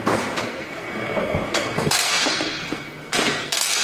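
10 m air pistols (4.5 mm) firing on an indoor range: about six sharp shots at uneven intervals, each followed by a ringing echo that dies away.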